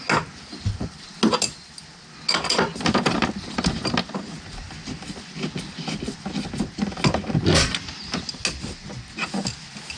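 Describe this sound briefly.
Irregular knocks, clanks and rattles of hand tools and metal parts being handled, starting with an adjustable wrench working a steering cable nut.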